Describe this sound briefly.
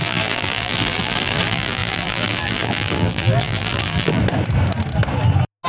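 Ground fireworks crackling and popping without a break as they spray showers of sparks, loud and dense, with voices under them.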